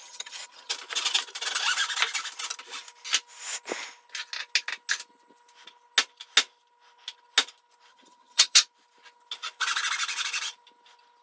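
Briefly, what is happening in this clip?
Small wooden trim pieces being handled, rubbed and scraped against a wooden box, with scattered clicks and taps. Three stretches of rasping rubbing stand out.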